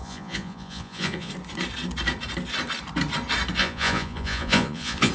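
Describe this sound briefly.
Screw being driven into a wall plug to fix a saddle: a rasping, scraping grind of the screw turning in, made of many quick irregular strokes.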